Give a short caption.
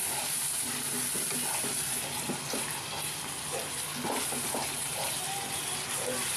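Thick masala paste sizzling in a hot nonstick kadai, thinned with a little water, while a wooden spatula stirs and scrapes through it in short, irregular strokes over a steady frying hiss.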